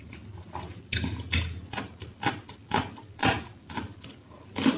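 Close-up crunching of a raw green chilli being bitten and chewed: a series of sharp, crisp snaps roughly every half second, starting about a second in, the loudest near the middle.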